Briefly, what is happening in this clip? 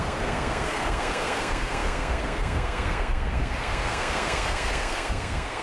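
Ocean surf breaking on a sandy beach.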